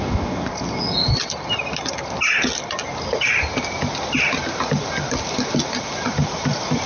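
Pigeons pecking wheat grain off a wooden board: faint, irregular soft taps and clicks.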